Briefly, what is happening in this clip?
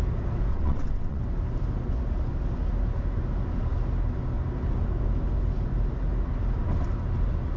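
Car driving along a road: a steady low engine and tyre rumble.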